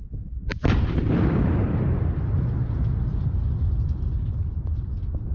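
Tannerite exploding target detonating at the base of an old silo: a sharp double crack about half a second in, then a long low rumble from the blast that fades only slowly.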